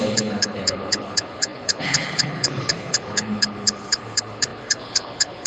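Fast, even ticking, about four ticks a second, each tick short and sharp, stopping shortly before the end, over faint room noise.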